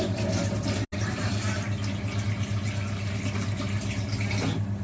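Water running from a kitchen tap into a sink, shutting off near the end, over a steady low electrical hum.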